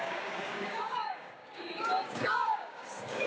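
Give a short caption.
Basketball game sound in a gym: a basketball bouncing on the hardwood floor against a steady din of crowd and player voices and shouts, echoing in the large hall.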